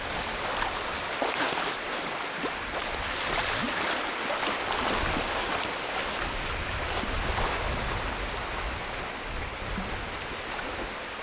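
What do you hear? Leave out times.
Steady hiss of rain falling on the open water of a pool.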